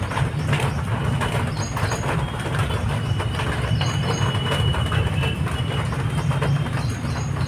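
Small birds chirping in short repeated bursts, over scattered clicks and scrapes of a kitchen knife cutting through fish skin and scales on a stone floor.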